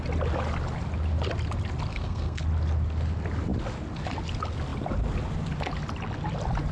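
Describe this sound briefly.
Kayak paddling: a double-bladed paddle dipping and pulling through the water, with splashes, drips and small knocks and clicks scattered through, over a steady low hum.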